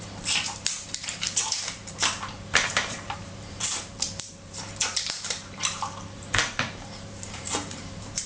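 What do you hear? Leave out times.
Paper wrappers of Hubba Bubba gum cubes crinkling as the cubes are unwrapped one after another, in many short, irregular crackles, over a low steady hum.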